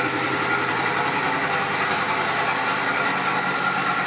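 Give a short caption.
A 2005 Suzuki Boulevard C50's 805 cc V-twin engine idling steadily.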